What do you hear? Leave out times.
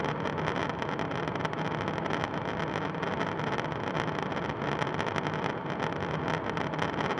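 KC-135 Stratotanker in cruise flight, heard from inside the boom operator's pod: a steady rush of airflow and jet engine noise with a faint constant hum underneath.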